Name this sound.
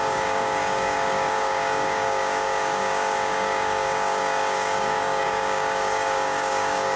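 induction cooktop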